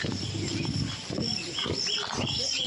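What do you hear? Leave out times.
Insects droning in a steady, high-pitched, pulsing chorus, with footsteps along a rough stony road.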